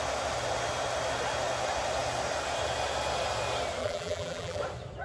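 Handheld hair dryer blowing steadily, then winding down and stopping about four and a half seconds in.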